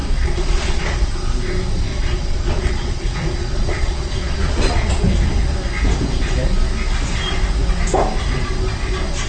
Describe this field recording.
ANCORA, cultural space and gathering point for the Tsonami festival, people preparing food, ambience, (Son PCM D50, DPA4060)